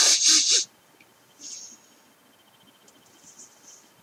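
A person's quick, breathy puffs through the nose, four in a row in the first second, like a short snort or a laugh through the nose. After that it is quiet apart from a couple of faint small noises.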